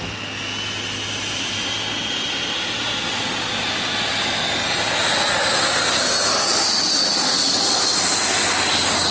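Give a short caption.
Radio-controlled model F-14 jet taking off.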